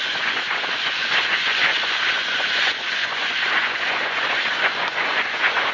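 Small wind-driven waves breaking and washing up a shingle beach, mixed with wind noise, as a steady rushing wash. The audio has been run through noise reduction and a high-pass filter, so it sounds thin with almost no low end.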